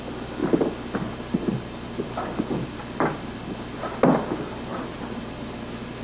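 A dart thudding into a dartboard: one sharp thud about four seconds in, after a few softer knocks and shuffles in the room.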